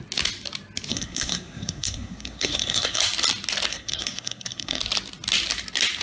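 Gold mirror cube, a 3x3 twisty puzzle, being turned fast in a speedsolve: quick, uneven plastic clicks and clacks as its layers snap round.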